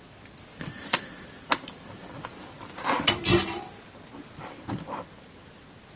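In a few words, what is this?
handling noise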